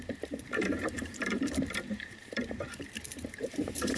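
Irregular tapping and rustling as a freshly caught mackerel is handled and unhooked from a lure, the fish wriggling in the hand; the handling gets louder near the end as the fish is lifted.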